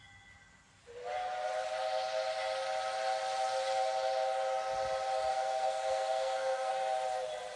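Jeddo Coal No. 85 0-4-0T steam tank locomotive blowing its steam whistle in one long, steady blast of about seven seconds, with steam hiss, as it approaches a road crossing. The blast starts about half a second in and stops suddenly near the end.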